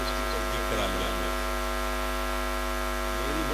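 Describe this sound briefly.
Steady electrical mains hum with a ladder of many overtones in the sound-system feed, with a man's voice speaking faintly beneath it at intervals.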